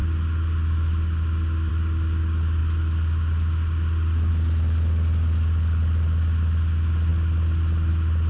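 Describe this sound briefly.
Cessna 152's four-cylinder Lycoming O-235 engine and propeller running steadily in flight, heard from inside the cockpit as a loud, even, low drone.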